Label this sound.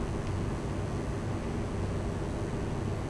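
room noise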